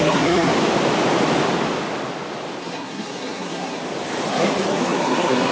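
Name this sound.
ocean waves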